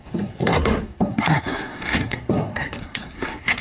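Metal socket on a long extension bar scraping and clicking against the metal underside of a salt spreader as it is worked up into place, in a series of short, irregular strokes.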